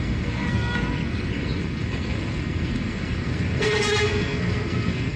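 A vehicle horn gives one short toot about three and a half seconds in, over a steady low background rumble.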